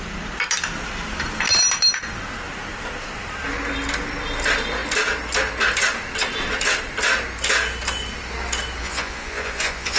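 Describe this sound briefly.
Hammer blows on a steel pipe driver, seating the wheel hub into the new wheel bearing in the steering knuckle: a few scattered strikes.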